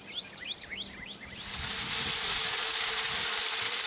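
A few quick bird chirps, then about a second and a half in an automatic game feeder goes off. Its motor hums steadily under the loud hiss of feed being flung out by the spinner.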